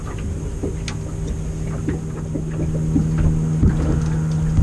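A passing motorboat's engine drones steadily, coming in about a second in and growing louder. A couple of sharp knocks near the end.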